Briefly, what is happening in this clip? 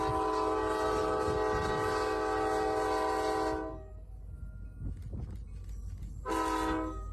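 Diesel locomotive air horn sounding the grade-crossing warning as the train approaches.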